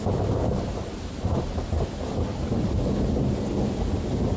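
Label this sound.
thunder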